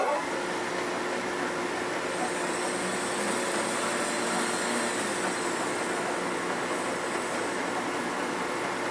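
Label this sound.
surfacing machine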